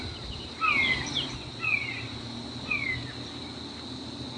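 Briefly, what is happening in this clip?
Wetland ambience: small birds giving many short, falling chirps.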